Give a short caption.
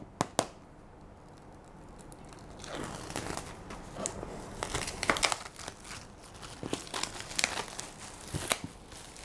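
Clear plastic wrapping crinkling, crackling and tearing as it is pulled off a cardboard product box.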